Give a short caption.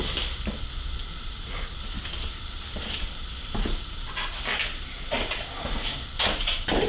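Metal lathe running at low spindle speed with a steady gear-and-motor hum while a tap is started into a freshly drilled hole.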